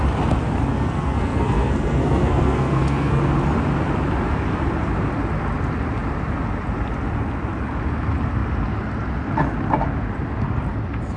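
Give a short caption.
Viking Glory cruise ferry maneuvering at close range.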